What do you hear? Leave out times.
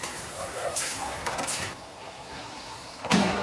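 Machinery of an automated tyre-mounting station on a car assembly line: a steady hiss with scattered clanks and clicks.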